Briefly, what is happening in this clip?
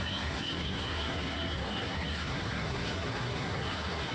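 Covered hopper cars of a freight train rolling past on steel rails, a steady rumble and rush of wheels on track.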